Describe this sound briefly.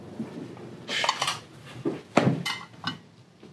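Silverware and china plates clinking as a dinner table is set, in a few short clusters of sharp clinks.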